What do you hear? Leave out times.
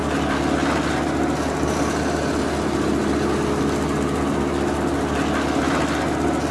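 Miniature belt-driven chaff cutter running steadily on its small electric motor.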